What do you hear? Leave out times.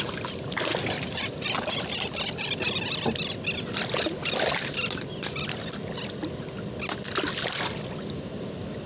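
Water lapping and sloshing against the hull of a small wooden boat, with scattered sharp knocks and clicks from the boat and the fishing line being handled.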